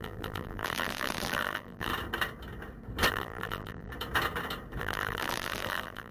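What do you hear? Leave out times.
A camera rattling and knocking about in a bicycle's front basket as the bike rides along the road, with several loud clattering jolts where the basket is shaken hardest.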